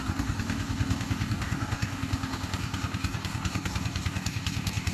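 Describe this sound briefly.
An engine running steadily at an even speed.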